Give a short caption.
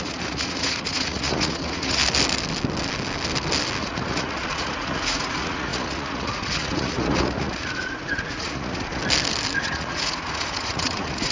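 Wind and road rumble on the microphone of a camera riding on a moving bicycle, with occasional knocks from the bike over the pavement and motor traffic running alongside.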